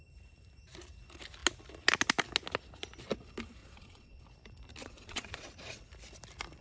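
Thin plastic water bottle crinkling and crackling in the hand: a quick run of sharp crackles about two seconds in, then scattered single ones.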